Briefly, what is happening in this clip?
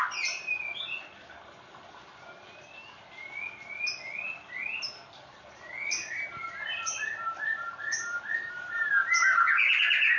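White-rumped shama singing: a fast, varied run of whistled phrases with rising and falling notes, broken by two longer rasping, rattling stretches.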